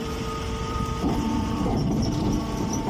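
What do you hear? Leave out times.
A hydraulic mini straw baler running: a steady machine hum whose pitch shifts now and then, broken by several sharp metallic clanks and knocks.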